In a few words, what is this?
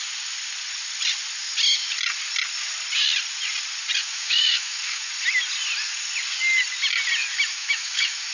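tinamou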